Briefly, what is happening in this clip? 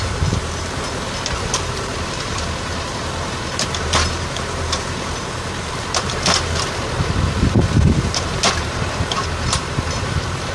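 Tractor engine running steadily while it drives a PTO-powered Calderoni FPS55 in-row rotary cultivator tilling dry orchard soil.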